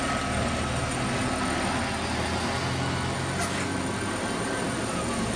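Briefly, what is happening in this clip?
Automated side-loader garbage truck, a Freightliner Condor, running its diesel engine while its hydraulic arm lifts and dumps curbside carts, the engine note rising and falling with the arm work.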